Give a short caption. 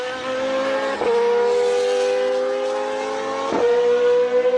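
Naturally aspirated V8 single-seater racing cars at full throttle on track.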